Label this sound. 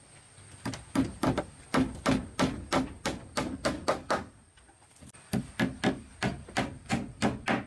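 striking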